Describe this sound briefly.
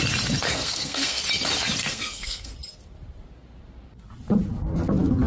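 Glass jars and bottles smashing one after another on a hard floor.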